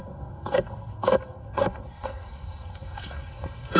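A chef's knife chopping garlic on a wooden cutting board: four sharp taps about half a second apart. Near the end a metal frying pan clanks down onto a metal grill grate and rings briefly, the loudest sound here.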